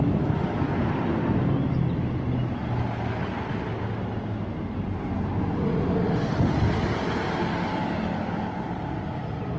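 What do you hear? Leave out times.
A Class 158 diesel multiple unit arriving at the platform: its diesel engines and wheels on the rails make a loud, steady rumble.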